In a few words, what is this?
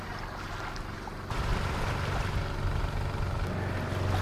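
boat engine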